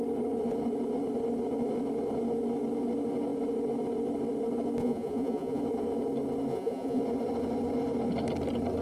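Steady drone of the Kodiak 100's turboprop engine and propeller during touchdown on a grass strip, even in level, with a slight shift in its low hum about six and a half seconds in.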